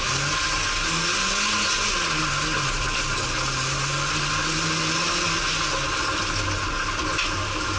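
Racing car engine heard from inside the cabin, under hard driving on a dirt track. Its pitch climbs and drops several times as the driver accelerates and lifts, over a steady rush of tyre and surface noise.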